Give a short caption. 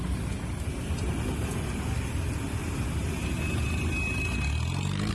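Willys Jeep's four-cylinder engine running while the jeep drives over rough ground.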